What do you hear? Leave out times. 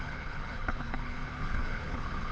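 ATV engine running steadily as it rides a rough, rocky trail, with scattered knocks and rattles from the bumps.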